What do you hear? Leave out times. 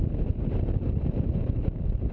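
Motorcycle riding at speed on the highway: a steady low rumble of engine, road and wind on the microphone that holds even throughout.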